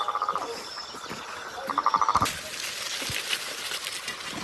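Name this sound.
frog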